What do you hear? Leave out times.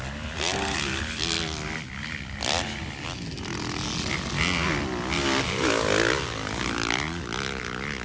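Motocross dirt bike engines revving hard and easing off as the bikes ride past on the track, their pitch climbing and dropping again and again through gear changes and throttle blips.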